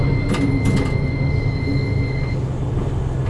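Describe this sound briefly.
Toyohashi Railway T1000 'Hottram' low-floor tram running on street track, a steady low hum.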